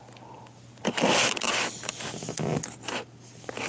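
Handling noise from a handheld phone: a short knock at the start, then about a second in a scraping rustle lasting under a second, followed by scattered faint clicks and rubbing as the phone is moved.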